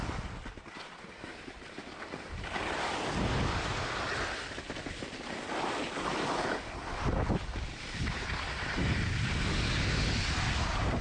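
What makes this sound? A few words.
skis on snow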